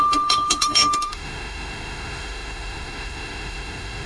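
Glass beaker clinking: about eight quick clinks in the first second and a bit, the loudest near the end, over a clear ringing tone of the glass. After that only a faint steady hiss remains.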